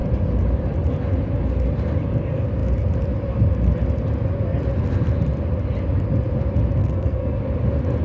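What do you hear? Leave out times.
Tram running along its track, heard from aboard: a steady low rumble of wheels on rails with a steady hum over it and light clicks and rattles now and then.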